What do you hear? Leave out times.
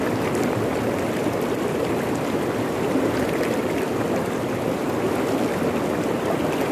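Fast-flowing river rushing over rocks: a steady, even stream of water noise, with small splashes scattered through it.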